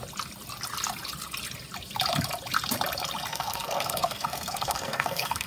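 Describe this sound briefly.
Tap water running into a stainless steel bowl of water and shiso leaves, with a steady splashing rush.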